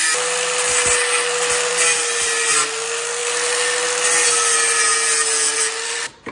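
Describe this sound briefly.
Handheld angle grinder with an abrasive disc grinding out cracks in cast aluminum. The motor's note wavers and sags as the disc bites.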